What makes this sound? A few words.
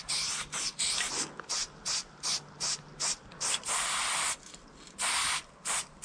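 spray can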